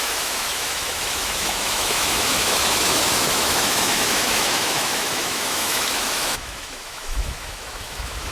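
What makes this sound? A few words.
surf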